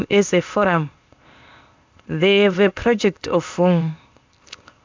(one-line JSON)
{"title": "Chibondo Primary, Binga, Zimbabwe - Margaret summerizes...", "date": "2016-07-08 09:00:00", "description": "Margaret Munkuli gives an English summary of Maria's speech.", "latitude": "-17.76", "longitude": "27.41", "altitude": "628", "timezone": "Africa/Harare"}